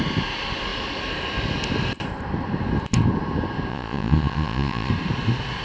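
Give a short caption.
Jet engines of an Airbus narrow-body airliner running at low taxi power: a steady whine of several level tones over a low rumble.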